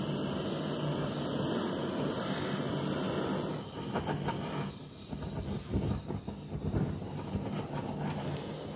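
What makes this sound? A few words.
blowtorch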